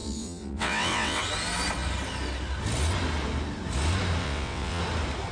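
A car engine starting abruptly about half a second in, then running with several revving surges.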